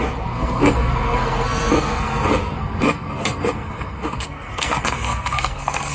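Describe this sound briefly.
A Fox's chocolate Party Ring biscuit being bitten and chewed close to the microphone.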